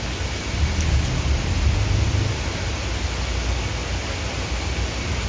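Steady low rumble with a rushing hiss, from the tour boat underway in the lock chamber: wind on the microphone over the boat's motor.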